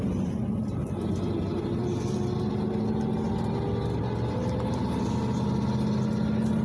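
A PAZ-32054 bus's petrol V8 engine running as the bus drives, heard from inside the passenger cabin with road rumble. Its pitch rises gradually through the second half, and there is a brief sharp click near the end.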